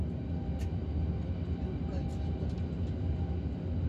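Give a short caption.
Steady running noise of a Tokaido Line train at speed, the rumble of wheels on rails heard from inside a double-deck Green car.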